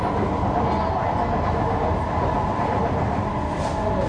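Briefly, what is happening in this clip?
Cabin noise of a Singapore MRT electric train running at speed: a steady rumble of wheels on rail with a held whining tone.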